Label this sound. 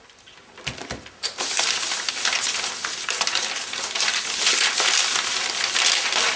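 paper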